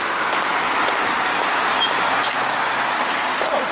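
Steady rushing road and wind noise from riding a bicycle on the road, continuous for the whole stretch, with a faint low hum in the middle and a few light clicks.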